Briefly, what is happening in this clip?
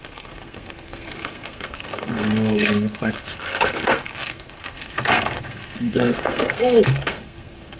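Clear plastic packaging crinkling and crackling as it is handled, with scattered sharp clicks and snaps of the stiff plastic tray, two of them notably loud.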